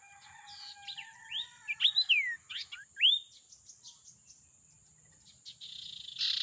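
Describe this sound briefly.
Common iora (sirtu/cipoh) calling.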